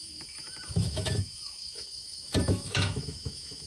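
Steady high chorus of night insects, with a few soft knocks and rustles about a second in and two sharper knocks around two and a half and three seconds in.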